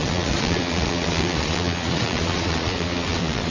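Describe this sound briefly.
Floodwater pouring over a dam spillway and churning in the river below: a steady, unbroken rush of water.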